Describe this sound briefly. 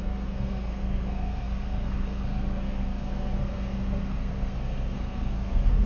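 Bus interior.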